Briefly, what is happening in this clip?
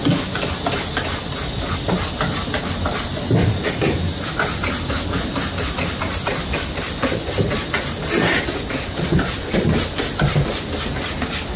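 Hand trigger spray bottle squirting soapy water round a steel tractor wheel rim: faint short spritzes now and then, with small clicks and rustles between.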